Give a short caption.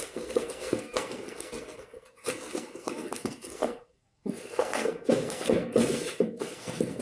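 Dry corn husk strips rustling and crackling as hands press and adjust them around a paper cone, in quick irregular clicks.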